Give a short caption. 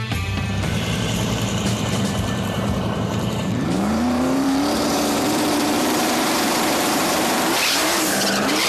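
A drag-racing Fox-body Mustang.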